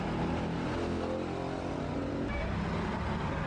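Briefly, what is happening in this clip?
Motor vehicle engine running close by amid steady street traffic noise.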